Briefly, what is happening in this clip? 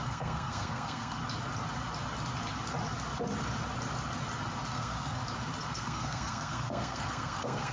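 Maggi instant noodles simmering and bubbling in a frying pan on a gas stove, with a few short clicks of the utensils tapping the pan.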